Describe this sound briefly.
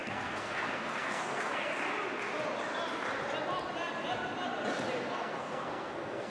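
Overlapping voices of spectators and coaches calling out in an echoing gymnasium, with no single voice clear enough to make out words.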